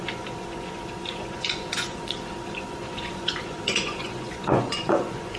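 Eating at the table: a metal spoon clinking and scraping in a glass bowl, with chewing. Scattered small clicks, then a few louder clinks near the end.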